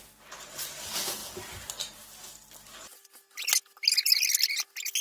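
Rice cereal being stirred into sticky melted marshmallow in a pan. It starts with faint scraping, then from about three seconds in turns to loud crackling and squeaking of the mixture.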